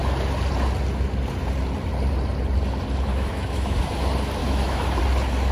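Small waves washing onto a sand-and-pebble shore, over the steady low drone of a motorboat's engine.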